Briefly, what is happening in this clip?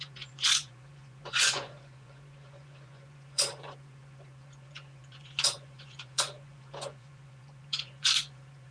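A dozen or so short, irregular clicks and knocks over a steady low hum.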